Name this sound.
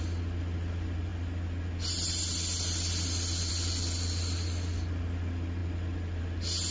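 shushing voice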